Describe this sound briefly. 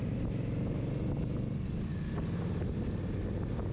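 Indian Scout Sixty's V-twin engine running under way, its pitch rising and falling with the throttle.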